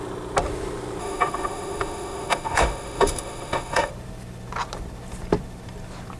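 Silent stretch of a vinyl record's groove: steady low hum with scattered surface clicks and pops, two sharper pops about three and four seconds in.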